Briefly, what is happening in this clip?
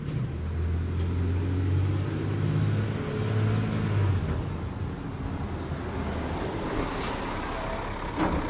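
Garbage truck running while it tips its load of trash, with a steady engine and machinery hum.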